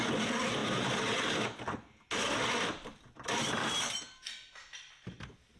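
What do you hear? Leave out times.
Cordless drill driving a large hole saw through the floor of a pickup truck bed, cutting a big round hole. Two long runs of cutting.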